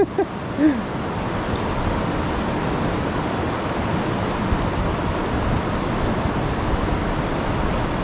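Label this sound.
river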